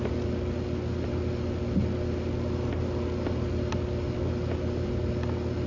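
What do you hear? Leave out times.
Steady electric hum of an aquarium filter pump.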